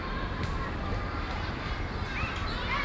North New Elementary, New Taipei City - School broadcasting
School broadcasting, Zoom H4n+ Soundman OKM II